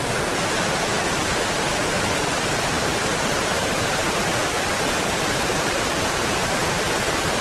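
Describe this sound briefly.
Small waterfall splashing over boulders into a shallow rocky pool: a steady, even rush of falling water.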